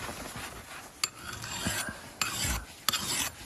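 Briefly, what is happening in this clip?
Mill bastard file rasping across the steel edge of an axe-head hide scraper in a series of short strokes, sharpening the blade.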